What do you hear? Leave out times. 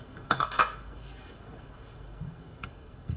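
Kitchen handling sounds: a string of knocks and clatters as dishes, a yogurt tub and utensils are set down on a counter, and a knife cutting kiwi against a wooden cutting board.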